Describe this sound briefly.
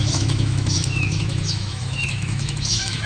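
Two rabbits chewing and crunching green pods close to the microphone: a fast, irregular run of small crisp clicks.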